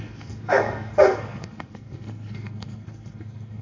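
A dog barking twice in quick succession about a second in, the second bark the louder.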